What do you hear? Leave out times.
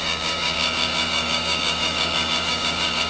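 Cricket bowling machine running at its 95 miles per hour setting: a steady motor hum with a high, even whine.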